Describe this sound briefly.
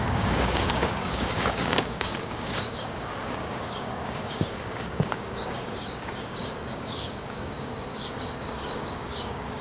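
A honeybee swarm flying around a tree: a faint buzz of many bees in the air, now and then a louder low buzz as bees pass close, over steady faint high chirping.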